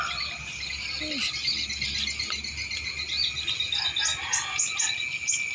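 Early-morning rural ambience: insects chirring steadily, with a few short, high bird chirps in the second half.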